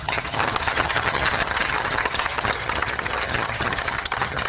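A crowd applauding: many hands clapping together, starting abruptly.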